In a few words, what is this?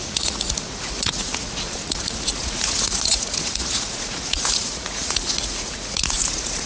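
footsteps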